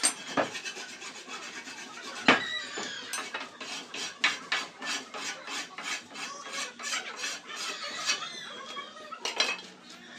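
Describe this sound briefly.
Metal hand tools at work on masonry and timber.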